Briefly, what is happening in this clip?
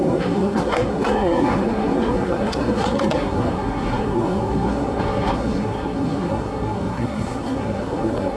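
Running noise of a moving vehicle heard from on board.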